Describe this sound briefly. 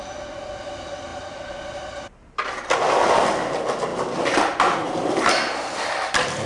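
Skateboard on concrete: wheels rolling, with sharp tail pops, board clacks and landings, and a grind along a ledge.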